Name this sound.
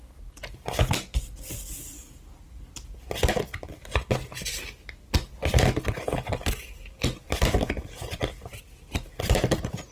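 playing cards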